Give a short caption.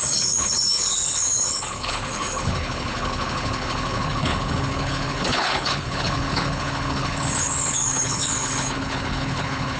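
Iveco Acco side-loading garbage truck pulling away and driving off.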